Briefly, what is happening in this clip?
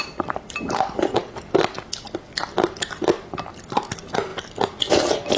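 Close-up eating sounds: chewing and crunching of chewy-crisp dried shredded papaya taken with rice porridge, with a few louder, longer rushes from sips at the bowl's rim.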